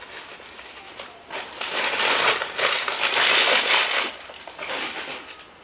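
Crackly crinkling and crumpling noise. It builds up about one and a half seconds in, is loudest in the middle, then comes back in a shorter spell about five seconds in.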